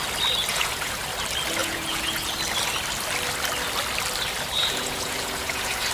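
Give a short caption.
Running stream water with small birds chirping, many short, high calls scattered throughout. Soft, held low notes come and go underneath.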